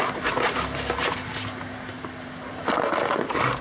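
Handling noise as a stainless steel aquarium heater and its cord are pulled out of a cardboard box: irregular rustling, scraping and small clicks, louder for a moment about three seconds in.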